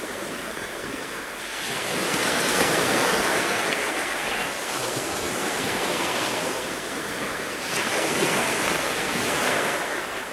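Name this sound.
surf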